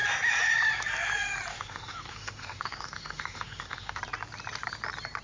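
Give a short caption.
A flock of gamefowl chickens calling while they feed: several drawn-out calls.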